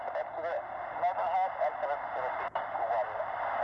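Air-band radio transmission: a voice over a scanner's speaker, narrow and tinny, cutting in abruptly.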